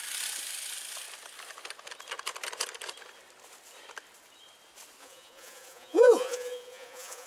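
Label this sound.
fertilizer spreader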